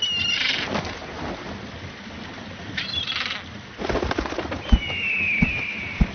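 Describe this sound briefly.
Forest and waterfall ambience.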